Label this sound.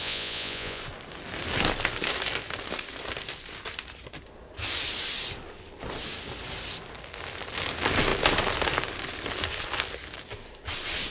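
gym chalk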